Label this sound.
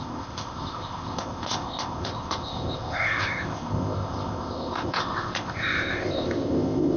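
crow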